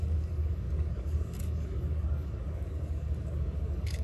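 Steady low background rumble, with two faint clicks.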